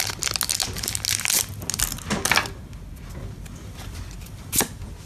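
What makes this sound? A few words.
pack wrapper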